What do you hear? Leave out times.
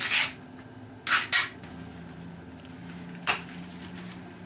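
Pressure flaking a chert Dalton point with a copper-tipped hand flaker, the point held on a leather pad: irregular sharp clicks and snaps as the tool presses on the edge and flakes pop off, with a few short scrapes.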